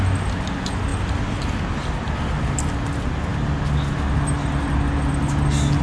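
A steady low mechanical hum, like an engine or machinery running, with a few brief light clicks now and then.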